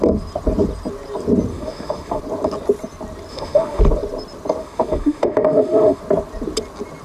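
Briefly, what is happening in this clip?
Water sloshing and splashing around a sea kayak, with many short knocks and clatters on the hull scattered throughout.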